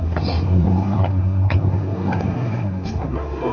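A road vehicle's engine running close by: a steady low rumble, with a few light clicks over it.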